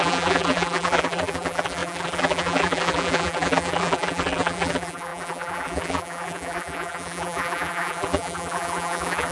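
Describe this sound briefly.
Loud, steady rush of airflow buffeting a camera mounted under the wing of a Piper Cherokee on landing approach.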